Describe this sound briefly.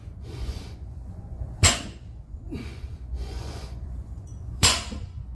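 Barbell loaded with rubber bumper plates set down hard on a concrete floor between deadlift reps.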